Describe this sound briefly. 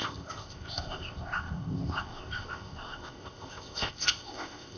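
Kitchen shears snipping raw rib meat to trim off membrane and fat: a few faint, crisp snips.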